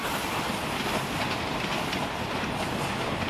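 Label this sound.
steam locomotive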